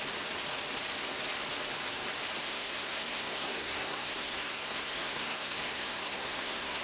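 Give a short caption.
Steady rush of water pouring down a garden waterfall, an even hiss that does not change.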